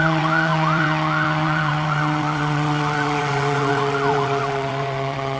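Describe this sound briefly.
Federal Signal Model 5A tornado siren sounding a super loud steady alert tone.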